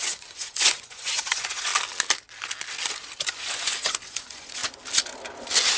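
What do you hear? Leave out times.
Styrofoam take-out container being stomped and crushed under Harley-Davidson Slash boots on concrete. Continuous crunching and crackling, broken by many sharp cracks as the foam snaps into pieces.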